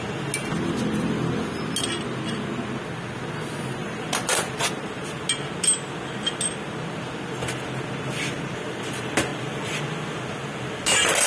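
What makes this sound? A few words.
metal clink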